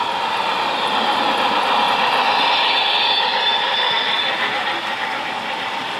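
HO scale model train running along the layout track, growing louder to a peak about two and a half seconds in and then fading as it passes.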